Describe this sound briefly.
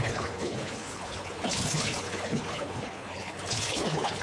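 Sea water lapping against the hull of a small fishing boat.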